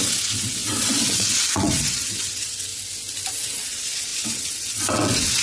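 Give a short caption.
Food sizzling in a frying pan.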